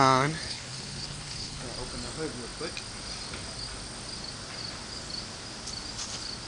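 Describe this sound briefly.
Crickets chirping steadily outdoors.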